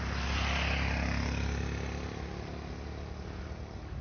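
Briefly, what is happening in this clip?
Wind buffeting the microphone of a moving cyclist.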